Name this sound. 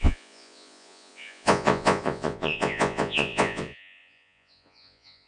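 wooden sticks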